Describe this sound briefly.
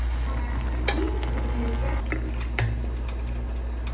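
Metal fork and spoon stirring noodle soup in a glass bowl, with a few sharp clinks of metal on glass spread through. A steady low hum runs underneath.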